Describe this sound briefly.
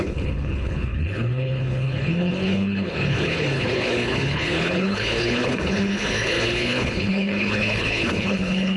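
Ford Focus rallycross Supercar engine, a turbocharged four-cylinder, heard from inside the cabin while driven hard on track: the revs climb and drop again and again through the gear changes.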